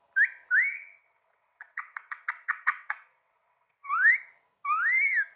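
Rose-ringed parakeet (Indian ringneck) calling: two short rising whistles, a fast run of about eight clipped chirps, then two longer rising whistled calls.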